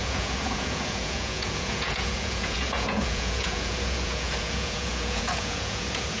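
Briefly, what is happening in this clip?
Scattered small clicks and knocks of a screwdriver and fingers on the metal and plastic parts inside an opened HP LaserJet 1010 printer.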